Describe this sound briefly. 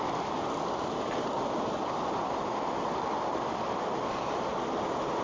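A mountain stream rushing over rocks, a steady even flow of water noise.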